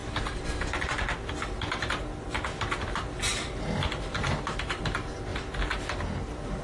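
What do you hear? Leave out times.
Typing on a keyboard.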